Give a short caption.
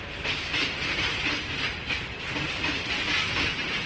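BCNA covered freight wagons rolling slowly past at close range, their steel wheels clattering over the rail joints in a steady, uneven run of clicks over a continuous rumble.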